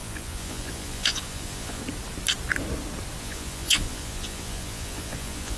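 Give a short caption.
Close-miked kisses from a woman's lips.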